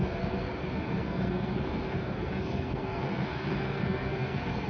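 Diesel engines of two farm tractors, one a red Kubota, running steadily under load as they churn through a flooded paddy field.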